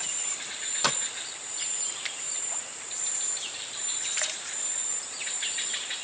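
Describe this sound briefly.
Insects droning steadily at a high pitch, with a faster pulsing note running under the drone.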